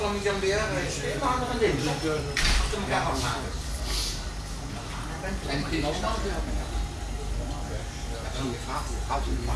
Hagenezen (inhabitants of The Hague) discussing stuff in at ice-cream parlor Florencia.
Recorded as part of The Hague Sound City for State-X/Newforms 2010.